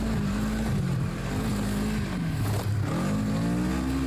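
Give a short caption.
Snowmobile engine running hard.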